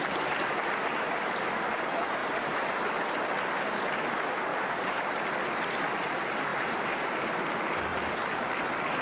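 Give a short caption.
Audience applauding, sustained and steady.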